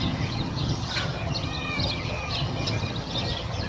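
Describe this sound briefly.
Many small birds chirping and calling over one another.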